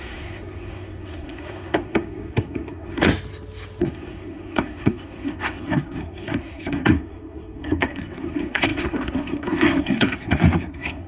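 Irregular clicks and knocks of hard parts being handled at an RV's central vacuum unit, its bag and filter compartment, with one sharper knock about two and a half seconds in and a run of clicks near the end, over a faint steady hum.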